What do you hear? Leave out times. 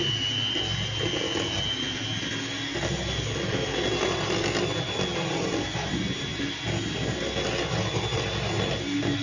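Electric hand mixer beating thick batter in a stainless steel bowl.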